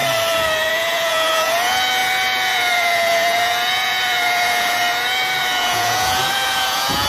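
Yellow angle grinder fitted with a foam polishing pad running at its lowest speed while buffing car paint with polishing compound: a steady motor whine with many overtones that sags slightly in pitch about half a second in as the pad is pressed on. The machine runs loud, which the owner puts down to worn carbon brushes needing replacement.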